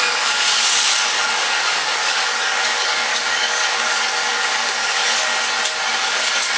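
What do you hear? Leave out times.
Steady woodworking-shop machinery noise, an even din with a few faint steady tones and almost no bass, starting abruptly.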